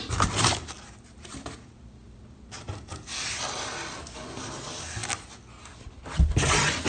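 Cardboard scraping and rustling in three stretches as the box flaps are pushed and rubbed, with a few dull bumps near the end.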